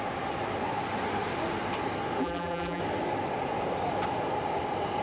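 A train running past: a loud, steady rumbling noise with a steady high whine throughout and a few faint clicks.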